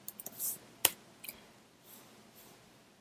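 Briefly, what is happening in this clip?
A few faint, separate keystrokes on a computer keyboard.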